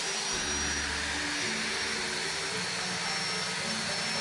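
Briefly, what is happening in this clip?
Electric angle grinder running steadily with a high whine, its sanding disc grinding rust off a steel knife blade.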